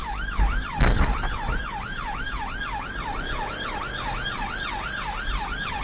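Police car siren in fast yelp mode, its pitch rising and falling about three times a second, over the engine and road rumble of the pursuing car. There is a sharp thump about a second in.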